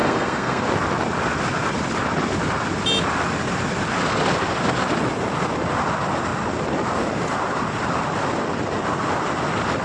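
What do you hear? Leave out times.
Honda Activa scooter ridden along a road.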